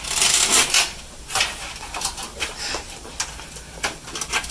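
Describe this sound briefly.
Sleeved modular power-supply cables being pulled and pushed through the routing holes of a metal PC case: irregular rustling and scraping with light clicks and knocks.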